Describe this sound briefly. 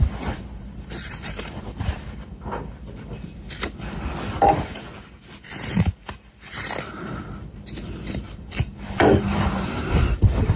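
Scissors snipping in a series of short, irregular cuts as excess threads and the seam corners of sewn fabric are trimmed, with light fabric rustling between cuts.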